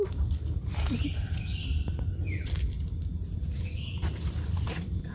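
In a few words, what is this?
bird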